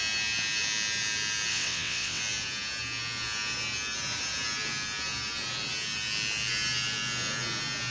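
Electric hair clippers running with a steady buzz while trimming a man's hair around his chin.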